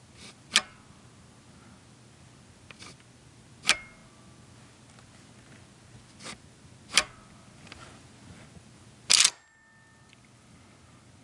Sound effects > Other mechanisms, engines, machines
Racking and unracking a Remington 870's pump. REMINGTON 870 PUMP